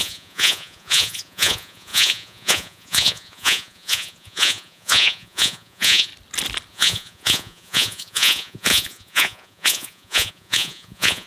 Sound effects > Human sounds and actions
Muddy Footsteps
While it was still raining, I went around walking in the mud and implementing a variety of different footstep sounds in the mud. I used the ZoomH5 Studio recording connected the Rode Video Mic Pro Plus. I did get some awkward stares from people passing by, because they were confused on what I was doing.
Grass, Foley, Footsteps, Walking, Rode, Field-Recording, Rain, WetFootseps, Muddy, Wet, RodeVideoMicProPlus, zoomH5Studio, Feet